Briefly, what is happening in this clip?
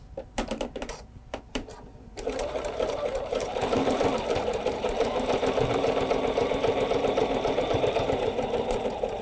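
Electric sewing machine zigzag-stitching the binding of a quilted fabric rug.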